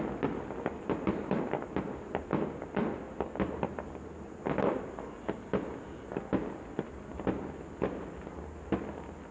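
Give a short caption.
Fireworks display.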